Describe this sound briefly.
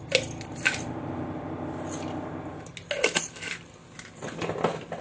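Hands handling a small hard object at a counter: a series of sharp clicks and taps.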